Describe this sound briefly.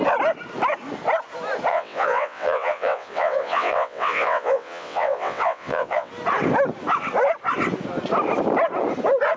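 A dog barking and yipping rapidly, almost without pause: the excited barking of a dog running an agility course.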